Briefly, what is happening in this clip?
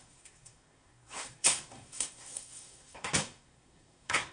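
Irregular clicks, taps and rustles of hands working a metal trading-card tin: the tin and its lid clacking as they are opened and set down, and cards being slid out and handled.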